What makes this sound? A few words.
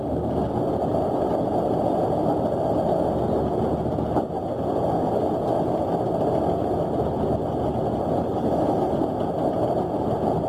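boat engine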